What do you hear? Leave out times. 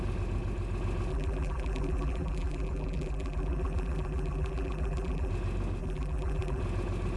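Farm vehicle engine running steadily at a low idle-like pace.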